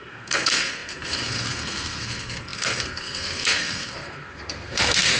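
JUKI industrial sewing machine clicking and clattering as a cuff is worked under its presser foot: sharp clicks about half a second in, a steady stretch of running after them, then single clicks and a louder cluster near the end.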